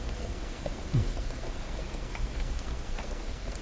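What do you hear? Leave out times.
Scattered light clicks of a computer mouse and keyboard over a steady low hum.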